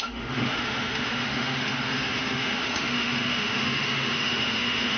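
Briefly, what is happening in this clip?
Montgomery Ward (Logan) lathe's motor and belt drive winding down.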